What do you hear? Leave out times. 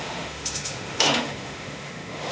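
Irregular short metal scrapes and clinks as nuts and a hand tool are worked on a rickshaw's wheel hub.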